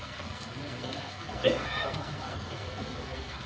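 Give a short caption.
A steady low engine-like hum with voices in the background.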